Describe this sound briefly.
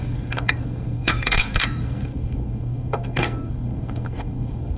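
Sharp metallic clicks and clacks of small office tools being handled on a desk.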